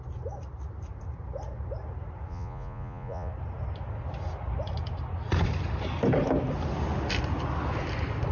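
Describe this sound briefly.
Metal handling and scraping as a .45 muzzleloader is reloaded.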